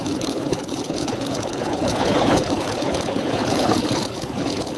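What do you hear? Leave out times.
Steady rushing drone of a vehicle travelling down a winding road, picked up by a camera mounted on it. The loudness wavers without breaks.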